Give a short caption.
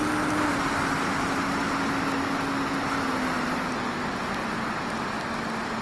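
Wind rushing over the onboard camera of an Art-Tech Cessna 182 RC plane in flight, with the electric motor and propeller whine stepping down in pitch as the throttle is eased back.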